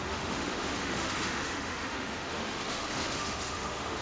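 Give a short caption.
Freight cars of a long CSX freight train rolling steadily past, with a continuous rumble and the clickety-clack of wheels over the rail.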